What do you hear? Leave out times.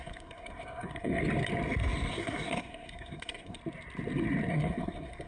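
Underwater bubbling and gurgling picked up through a camera housing, with irregular louder swells of rushing noise and handling knocks as the spearfisher works the spear and gear.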